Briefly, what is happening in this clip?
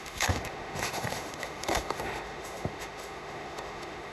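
Cardboard being torn by hand into pieces for stove kindling.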